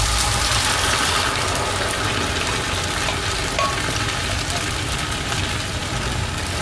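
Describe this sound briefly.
Food sizzling steadily in a frying pan.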